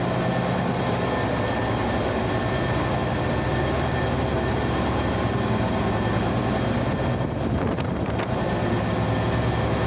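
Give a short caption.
Electric drive motors of a gas carrier's cargo compressors running in their motor room: a loud, steady machinery hum with several constant tones layered over it.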